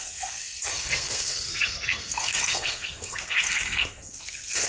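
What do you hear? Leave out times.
Newly hatched nestlings cheeping in the nest: thin, high peeps repeated in quick irregular runs.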